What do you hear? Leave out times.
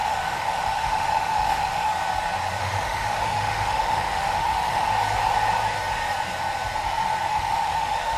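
Hand-held electric hair dryer running steadily, blowing air at close range with a constant whirring hum.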